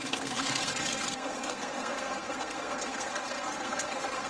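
Rain falling on a vehicle with its engine running, heard from inside the cabin as a steady hiss over a low engine hum. About one and a half seconds in, the hiss turns duller.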